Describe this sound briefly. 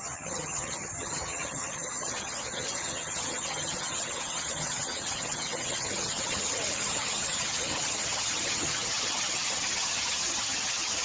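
Garden pond waterfall: water spilling steadily over rocks into a backyard pond, a constant, even rush of falling water.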